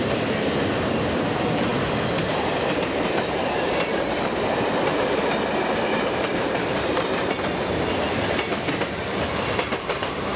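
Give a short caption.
Freight cars of a long train rolling past close by, with a steady rumble and the wheels clattering over the rails.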